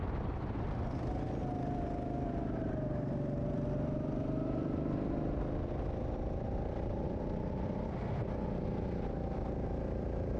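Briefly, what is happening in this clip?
Go-kart engine heard from on board while racing.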